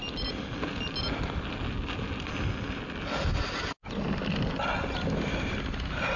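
Orbea Rallon mountain bike being ridden over a rough farm track: tyre noise on the surface with knocks and rattles from the bike, and wind on the microphone. The sound drops out for a moment about halfway through.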